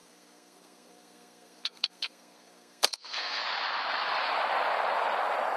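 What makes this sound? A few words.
gunshot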